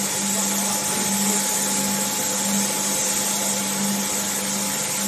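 Steady industrial noise of a V-process vacuum molding line: a constant low machine hum under a strong hiss, fitting a compressed-air spray gun misting coating onto the film-covered mould.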